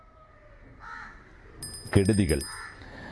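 A crow cawing about a second in, followed by a brief high-pitched ringing chime.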